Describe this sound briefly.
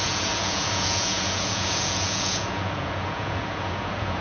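Gravity-feed paint spray gun hissing as paint is sprayed onto a car bumper.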